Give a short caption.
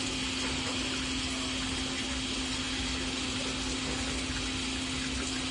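Steady machine hum on one constant low note, with no change in level.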